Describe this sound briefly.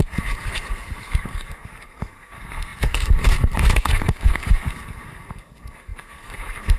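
Body-mounted GoPro jolting on a running dog.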